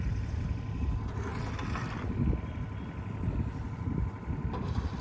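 Wind buffeting the microphone: a steady low rumble, with a brief hiss about one and a half seconds in.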